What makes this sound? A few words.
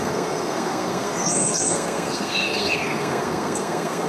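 bird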